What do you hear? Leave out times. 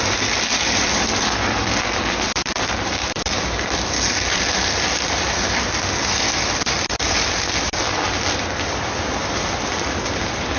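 Meat sizzling on a grill grate over an open fire, a steady hiss with scattered crackles and pops from the flames.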